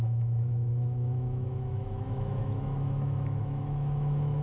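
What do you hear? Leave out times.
Toyota MR2's 2ZZ-GE inline-four engine running hard on track, heard from inside the cabin. The engine note climbs.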